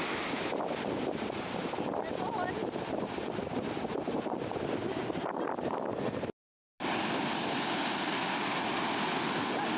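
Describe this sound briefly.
Heavy surf breaking and washing up the beach, a steady rush of whitewater mixed with wind buffeting the microphone.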